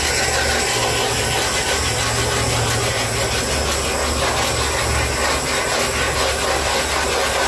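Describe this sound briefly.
A handheld heat tool blowing steadily over a wet acrylic paint pour, heating the paint surface.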